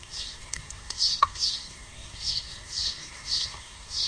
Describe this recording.
water drops coming from a public tap, birds, ambience of the small street. (Binaural: Dpa4060 into Shure FP24 into Sony PCM-D100)